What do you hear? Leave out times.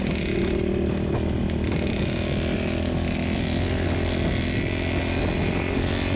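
Enduro motorcycle engine running loud and continuous while riding, heard close up from on board the bike.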